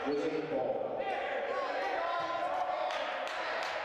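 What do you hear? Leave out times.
Live basketball play on a hardwood gym floor: a ball dribbling and bouncing, sneakers squeaking, and players' voices calling out, all echoing in a large, mostly empty gym.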